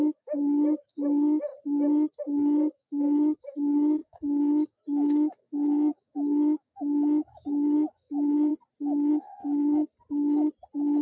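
Quail calling: one short, low hooting note repeated evenly a little under twice a second, with no break.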